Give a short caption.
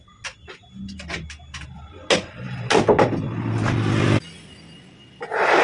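A heavy, rough-sawn wooden block being knocked and shifted on a wooden workbench.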